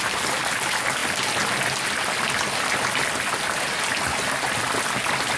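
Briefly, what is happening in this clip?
Steady rain falling on trees, grass and puddles: an even hiss dotted with many small drop ticks.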